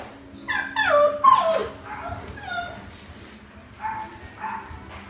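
Rough collie puppy, 53 days old, whining and yelping: a quick run of high calls that each slide down in pitch about half a second in, the loudest part, followed by fainter short whimpers.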